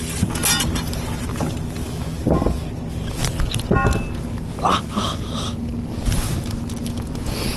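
Fish and tackle handling on a boat deck: a few scattered knocks and clicks over a low steady hum.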